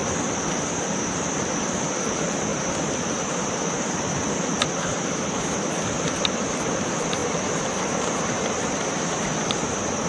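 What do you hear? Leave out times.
Insects buzzing steadily in one constant high drone over an even background hiss, with a few faint clicks scattered through.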